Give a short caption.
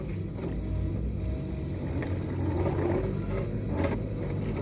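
Mini excavator's diesel engine running steadily, with irregular clanks, knocks and scraping as the machine works.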